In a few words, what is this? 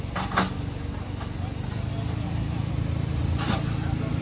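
forklift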